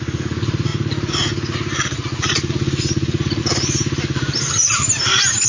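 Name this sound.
monkey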